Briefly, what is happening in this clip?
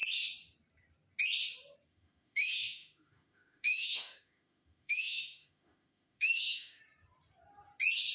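Lovebird calling.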